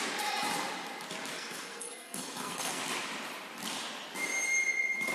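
Volleyballs thudding in a large, echoing sports hall, scattered hits and bounces with faint voices, and a brief high squeak about four seconds in.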